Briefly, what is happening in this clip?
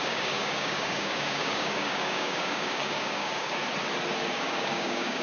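Märklin BR 120 model electric locomotive running on model railway track, pulling freight wagons.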